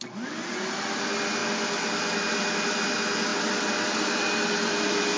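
Sebo Automatic upright vacuum cleaner switched on with a click, its motor rising in pitch as it spins up over about a second, then running at a steady whine.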